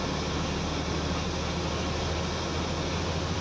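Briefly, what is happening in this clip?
Scania N94UD double-decker bus heard from the upper deck while under way: the diesel engine running under load beneath loud road and wind noise through the body.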